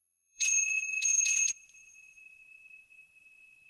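Small high-pitched bell struck three times, the last two strikes close together, then one clear tone ringing on and fading slowly. It is the bell that closes a meditation sit.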